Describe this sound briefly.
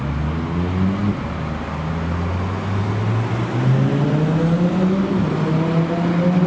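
Sports car engines accelerating hard past the roadside, an Audi R8 Spyder first, its engine pitch climbing again and again as it pulls away.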